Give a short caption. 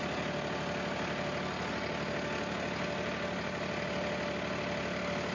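Farmtrac 60 Powermaxx F41 tractor's diesel engine running steadily at about 1900 rpm under load, pulling an 18-disc harrow.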